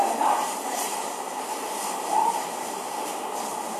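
Steady, fairly quiet background hiss of room noise, with a couple of brief faint sounds about half a second and two and a half seconds in.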